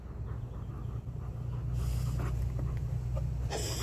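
Alaskan malamute panting close to the microphone, with a short, loud breathy huff about three and a half seconds in.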